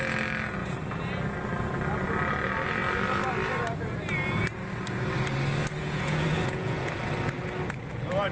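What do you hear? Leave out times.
Busy roadside street ambience.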